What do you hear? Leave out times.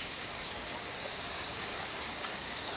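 Steady, high-pitched chorus of insects, shrilling with a fine rapid pulse, with a few faint ticks and short distant calls over it.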